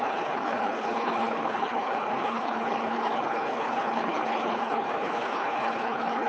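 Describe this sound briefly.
A stationary 800-series Shinkansen train's onboard equipment humming steadily, with a steady whine on top and no change throughout.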